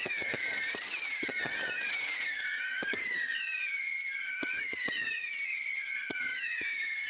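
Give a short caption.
Fireworks display: a dense barrage of bangs over crackling.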